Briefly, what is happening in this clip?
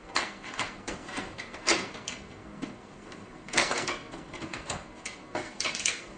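Irregular clicks, knocks and a few longer scrapes of parts being handled and fitted in an HP LaserJet P3005 laser printer during reassembly.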